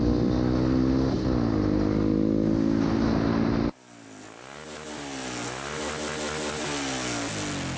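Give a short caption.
Motorcycle engine through an aftermarket carbon slip-on exhaust while riding, revs rising and falling as the bike speeds up and slows.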